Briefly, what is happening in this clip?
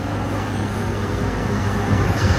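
Seoul Subway Line 4 electric train running through the station without stopping.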